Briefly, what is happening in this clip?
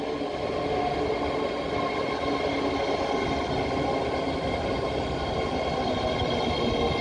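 BART Fleet of the Future train pulling into the station. Its wheels run on the rail, and its motors whine in several steady tones.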